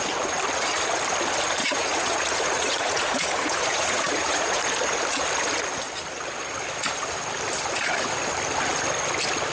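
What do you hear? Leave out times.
Water running in a small stream.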